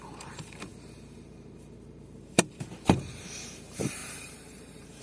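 Car interior trim being handled, with the sun visor being folded back up. There is a sharp click about two and a half seconds in, then two duller knocks about half a second and a second later, over a low steady hum.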